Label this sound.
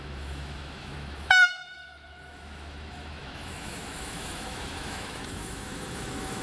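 freight train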